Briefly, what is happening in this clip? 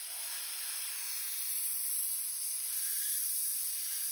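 Sandblaster gun blasting sand against a steel chassis frame: a steady, continuous hiss of compressed air and abrasive that strips rust and old coating down to bare metal.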